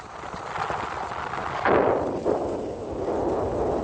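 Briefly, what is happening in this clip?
Skis sliding and scraping over groomed snow while skiing downhill, mixed with wind rushing over the microphone.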